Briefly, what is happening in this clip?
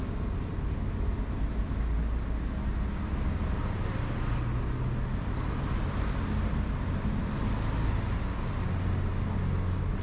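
Town street ambience: a steady low rumble of road traffic, with cars running along the street.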